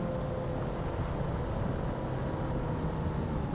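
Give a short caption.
Outboard motor driving a bass boat at speed, running steadily with a whine whose pitch climbs in a few steps.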